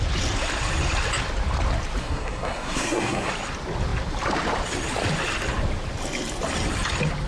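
Wind buffeting the microphone over open sea, with water lapping against the boat and a few small splashes or knocks scattered through.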